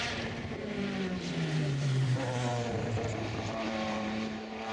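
Jaguar XJR-16's 3-litre twin-turbo V6 going by at racing speed. Its note falls steadily about a second in as the car slows for the corner, then climbs again as it accelerates away on the exit.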